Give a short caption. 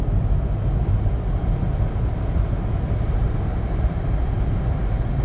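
Steady rumble of tyre and wind noise inside a car's cabin, driving at about 40 mph on a snow-dusted road in strong blizzard winds.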